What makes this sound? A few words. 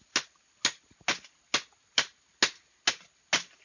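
chopping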